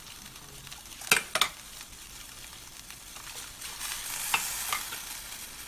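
Pot of water boiling on a stove with a steady bubbling hiss, as hot water is ladled from it and poured over a foam wing to straighten the dented foam. Two sharp knocks come about a second in, and the splashing grows louder with a few more knocks around three and a half to four and a half seconds in.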